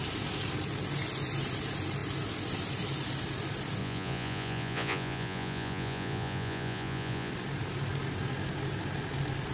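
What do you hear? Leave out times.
Shrimp sizzling in foaming butter in a nonstick frying pan, over a steady low hum. A few light clicks come from a wooden spatula stirring the shrimp.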